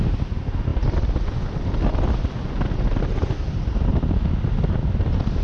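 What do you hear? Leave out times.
Heavy wind buffeting on the microphone over the rush of water and spray from a center-console fishing boat running fast across the water.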